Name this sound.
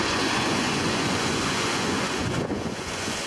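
ocean waves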